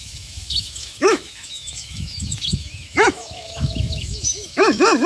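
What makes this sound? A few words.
dog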